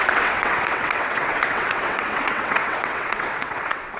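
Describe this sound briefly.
Audience applauding.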